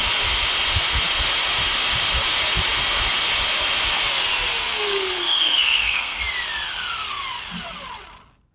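Makita 9554NB angle grinder's brushed universal motor running at full speed with a steady high whine after its burned armature was replaced. About four seconds in it is switched off and winds down, its pitch falling until it stops near the end.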